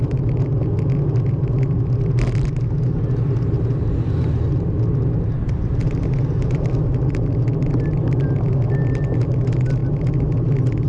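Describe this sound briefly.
Wind rumbling on the microphone of a moving bicycle's camera, with road noise and many light ticks and rattles.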